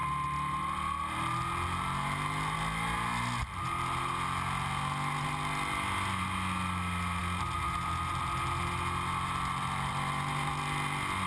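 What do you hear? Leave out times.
Aprilia RSV 1000's 60° V-twin engine, fitted with Arrow silencers, running under way on a motorcycle ride. Its note rises and falls with the throttle.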